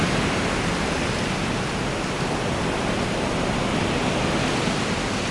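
Steady rushing noise with no tones or beat in it, heaviest in the low end.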